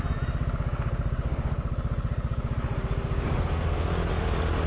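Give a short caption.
Motorcycle engine running while riding, a steady low pulsing beat.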